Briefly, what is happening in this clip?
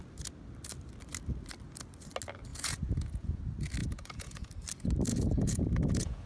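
Moss being scraped off tree bark with a blade: a run of crackling scrapes and sharp clicks.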